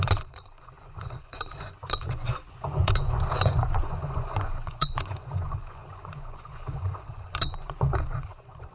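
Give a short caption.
Tandem kayak being paddled through shallow water: double-bladed paddles dipping and splashing, water washing along the hull over a heavy low rumble, with scattered sharp clicks.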